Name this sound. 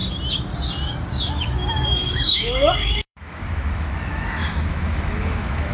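bird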